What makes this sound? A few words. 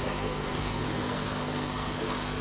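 aquarium pump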